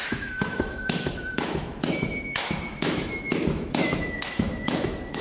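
Gumboot dancing: rubber gumboots stamping on gravelly ground and being struck, a quick, uneven run of sharp thuds and slaps, several a second. A faint high steady tone comes and goes behind them.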